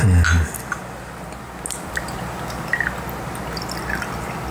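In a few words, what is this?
chewing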